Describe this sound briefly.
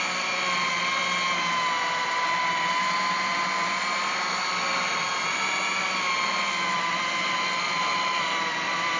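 Variable-speed rotary polisher with a wool bonnet buffing polish into aluminum, running steadily. The motor whine wavers slightly in pitch. This is the wool-pad polishing step that smooths out scratches after the cutting wheel.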